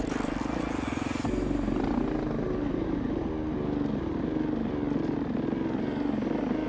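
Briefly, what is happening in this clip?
KTM 690 Enduro R's single-cylinder engine running under way, its note shifting a few times with the throttle.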